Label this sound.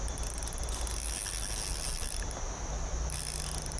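insect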